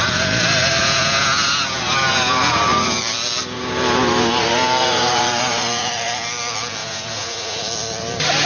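Small two-stroke moped engines revving hard under load on a dirt climb, a high buzzing whose pitch rises and falls with the throttle, more than one engine at once.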